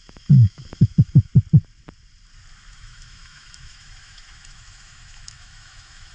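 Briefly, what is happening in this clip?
Underwater sea ambience picked up by a diving camera: a steady hiss with a low rumble.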